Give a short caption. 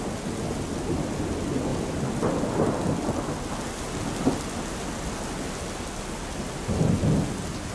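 Thunderstorm ambience: a steady hiss of rain with about five rolls of thunder.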